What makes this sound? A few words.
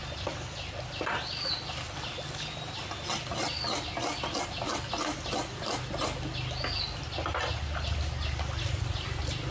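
bird, stream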